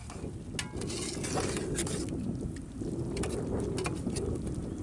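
Metal ladle stirring fish curry in a large metal pot over a wood fire, with irregular clinks and scrapes against the pot over a steady rushing noise.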